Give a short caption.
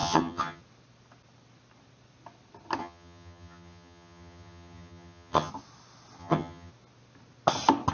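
Pneumatic valves on a training rig clacking as they are worked by hand, with short hisses of compressed air exhausting and the single-acting cylinder knocking at the ends of its stroke.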